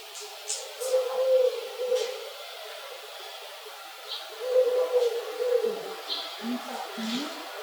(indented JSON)
{
  "title": "вулиця Трудова, Костянтинівка, Донецька область, Украина - тайный разговор",
  "date": "2019-06-08 11:41:00",
  "description": "Шум ветра, воркование голубей и голоса двух собеседниц\nЗвук: Zoom H2n и Boya 1000l",
  "latitude": "48.54",
  "longitude": "37.69",
  "altitude": "104",
  "timezone": "Europe/Kiev"
}